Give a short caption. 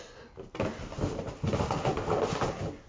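Boston terrier puppies pawing and nosing into a cardboard box, with scratching, scraping and rustling of cardboard and packing paper.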